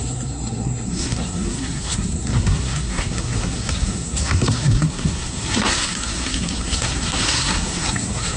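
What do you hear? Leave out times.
Water sloshing and splashing with irregular knocks as a fish trap and its catch are handled in swamp water, over a steady low rumble.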